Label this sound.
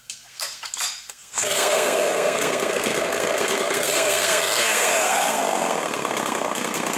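chainsaw engine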